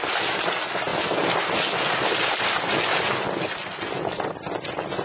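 Wind buffeting the microphone aboard a sailing dinghy under way, a dense steady rush that eases slightly about three and a half seconds in.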